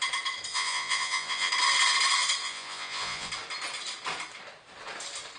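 Dry dog food poured from a bag into a bowl: a dense rattle of kibble hitting the bowl for about two and a half seconds, then softer rustling and scattered clicks as the pouring tapers off.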